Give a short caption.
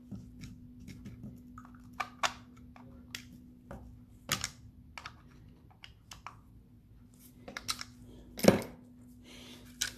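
Irregular clicks, taps and knocks of a diesel fuel filter housing and its plastic top cap being handled and worked on in a bench vise, with a few louder knocks.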